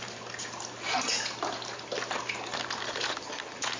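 A dog lapping water from a bowl: a quick, uneven run of small wet splashes and clicks.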